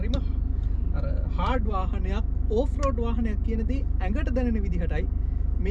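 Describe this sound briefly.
Mostly a man talking; beneath the voice, a steady low rumble of the Mitsubishi Pajero's engine heard from inside the cabin.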